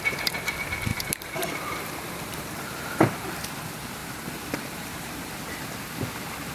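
Steady rain falling, with a scatter of sharp ticks from drops in the first two seconds and one louder tick about three seconds in.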